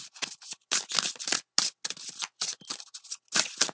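A tarot deck being shuffled by hand: a quick, irregular run of crisp card slaps and rustles, about four or five a second.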